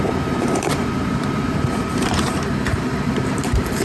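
A few faint, sharp clicks and light handling noise from a shipping package being opened by hand, the loudest click about a second in and another near the end.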